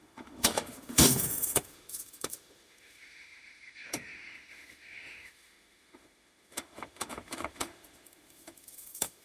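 Land Rover Defender door latch and handle being worked: a loud clunk about half a second in, then scattered clicks. A bunch of keys hanging from the hand jangles against the door.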